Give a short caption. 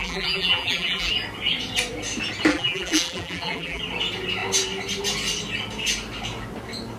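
Parrots squawking in many short, sharp calls, one after another, played back from a video through a computer's speakers.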